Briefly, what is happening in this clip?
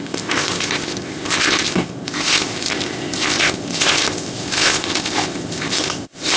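Crunchy foam-bead slime being kneaded and squeezed by hand: a dense, irregular run of small crackles and crunches as the foam beads are pressed and rubbed.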